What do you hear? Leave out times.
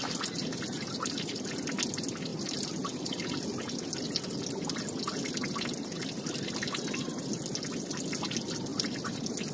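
Water dripping and trickling steadily, a dense patter of small drip ticks.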